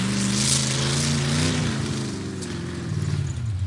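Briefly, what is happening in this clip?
1974 Ford F-250 pickup engine running in fourth gear, its pitch wavering under throttle.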